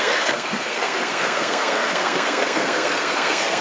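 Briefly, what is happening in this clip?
Small waves washing over a shallow sandy shore, a steady rush and slosh of water.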